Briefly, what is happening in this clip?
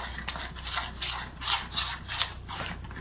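Metal spoon stirring a thick apricot glaze in a small stainless steel bowl, with repeated quiet scrapes of the spoon against the bowl.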